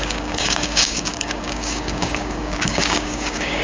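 A sheet of paper being folded over and creased by hand, crinkling with a few sharp crackles, over a faint steady hum.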